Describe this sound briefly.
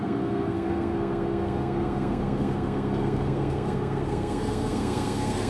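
Mercedes-Benz Citaro G articulated bus, its OM457 diesel engine and ZF Ecomat 6HP automatic gearbox pulling in fifth and sixth gear, heard from on board. The engine and gearbox whine rises slowly and steadily in pitch as the bus gathers speed.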